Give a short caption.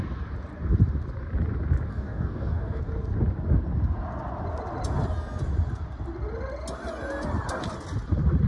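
Haulotte Star 6P battery-electric mast lift driving slowly across asphalt, its small wheels rolling.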